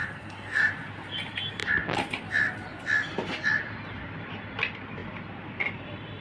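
A crow cawing: a run of about six short caws roughly half a second apart in the first half, then a couple of fainter calls later. A few sharp clicks or knocks fall among them, the loudest near the middle of the run.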